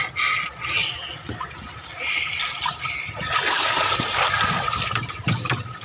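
Water trickling and sloshing around a small fishing boat, with scattered light knocks.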